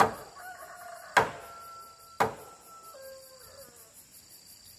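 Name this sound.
rooster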